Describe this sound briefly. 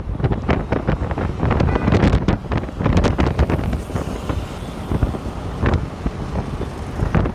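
Wind buffeting the microphone of a rider moving at road speed on a bike, gusty and uneven, with road traffic running underneath.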